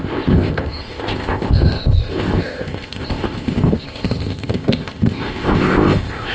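Green mesh trawl tail bag full of live shrimp being handled, giving irregular wet rustling and knocks, with a few faint high chirps.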